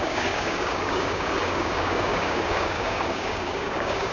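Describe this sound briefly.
A steady rush of water with a low engine hum underneath, as from a lake ship under way.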